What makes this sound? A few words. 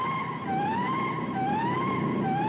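alarm siren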